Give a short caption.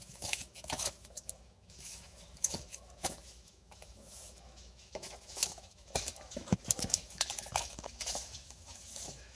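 Comic books being handled and laid out.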